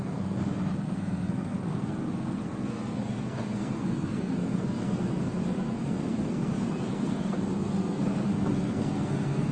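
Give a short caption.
A truck driving through floodwater, heard from inside the cab: the engine running steadily under the constant wash of water against the vehicle.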